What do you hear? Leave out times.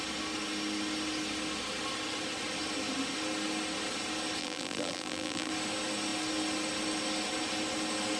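A steady machine hum with a few low, even tones and no breaks.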